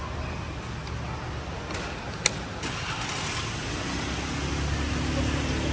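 Motor vehicle engine running over a steady low rumble, getting louder and steadier from about three and a half seconds in; a single sharp click about two seconds in.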